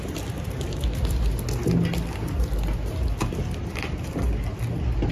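Outdoor street ambience: a low steady rumble with a few faint scattered ticks.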